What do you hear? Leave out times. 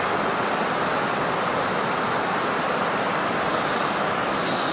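Steady rush of running water, an even noise with no pulses or changes.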